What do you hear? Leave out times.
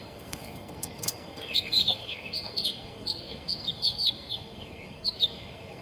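Small songbirds chirping, many short, sharp high calls coming in quick runs, over a faint steady background hiss.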